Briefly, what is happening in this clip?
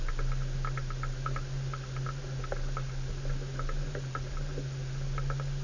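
A 4x4 vehicle's engine running with a steady low hum under a dense patter of light rattling clicks.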